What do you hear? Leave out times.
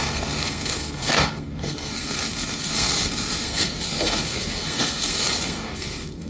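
Plastic packaging crinkling and rustling as a stack of folded Kleenex paper towels is unwrapped and handled, with a couple of sharper crackles along the way.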